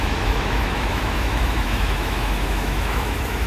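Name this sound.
road traffic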